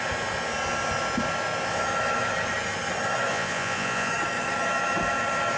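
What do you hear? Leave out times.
Handheld craft heat tool blowing steadily with a constant high-pitched hum, drying wet watercolour paint.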